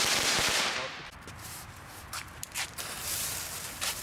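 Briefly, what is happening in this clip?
Small category 1 ground firework going off.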